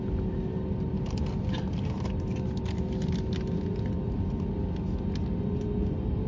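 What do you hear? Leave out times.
Airbus A320neo cabin noise during a taxi: a steady low rumble from the engines at taxi power.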